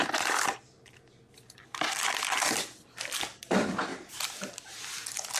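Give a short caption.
Plastic wrapping crinkling and tearing in irregular bursts with short pauses, as a box of hockey card packs and its packs are torn open by hand.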